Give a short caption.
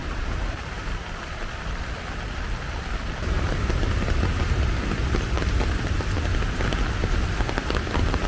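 Steady rain falling on paving and stone, with a low rumble underneath; the sound changes abruptly a few times.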